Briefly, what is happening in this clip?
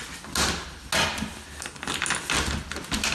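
A run of irregular clicks, knocks and thumps from a door being handled and opened.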